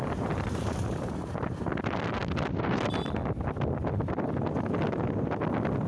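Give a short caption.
Wind rushing over the microphone of a camera carried on a moving motorcycle, with the bike's running noise beneath it. The rush swells louder in gusts several times.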